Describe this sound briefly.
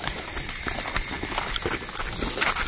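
Footsteps through grass and dry leaf litter, with small crackles and rustles of brushed vegetation, over a thin steady high-pitched tone.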